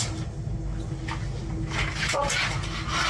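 Kitchen handling sounds: a few light clicks, then a longer rustling scrape about two seconds in, under a woman's brief 'oh'. A faint steady hum runs beneath.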